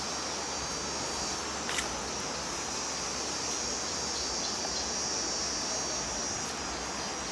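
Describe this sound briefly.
Crickets chirring in a high, steady trill that comes and goes in long spells, over the steady rush of river rapids.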